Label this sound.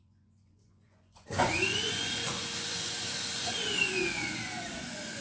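balloon inflator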